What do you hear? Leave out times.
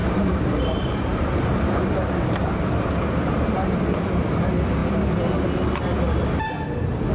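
Road traffic noise running steadily, with short car horn toots a few times, and people's voices in the background.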